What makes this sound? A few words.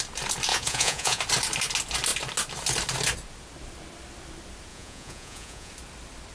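plastic bag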